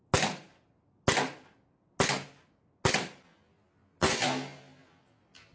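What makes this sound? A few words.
airsoft pistol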